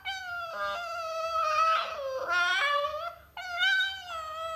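Dog howling in about four long, wavering cries that bend up and down in pitch, the 'talking' howl it gives in answer to its owner's coaxing.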